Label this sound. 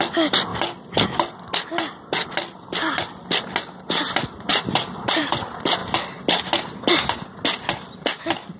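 skateboard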